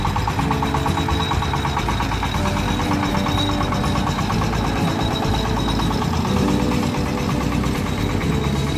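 Single-cylinder diesel engine of a Kubota-type hand tractor (kuliglig) running steadily under load as it pulls a loaded trailer, with a fast, even beat.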